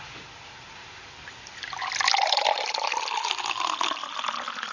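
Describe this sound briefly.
A few sharp knocks.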